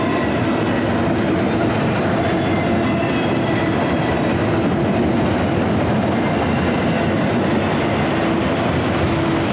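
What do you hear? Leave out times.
Double-stack intermodal container cars of a freight train rolling past close by: a loud, steady rumble and rattle of steel wheels on rail, with a thin steady whine over it.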